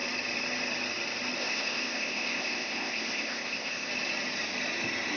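Screw-press fruit juicer running steadily, its motor and gear reducer turning the spiral screw as it presses fruit into juice. It gives a steady hum with a high hiss over it.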